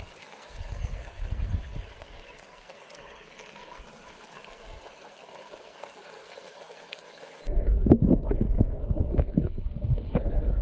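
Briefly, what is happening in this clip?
Small creek trickling and running steadily over its bed.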